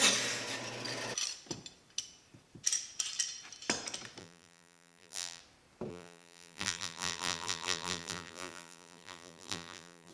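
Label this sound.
router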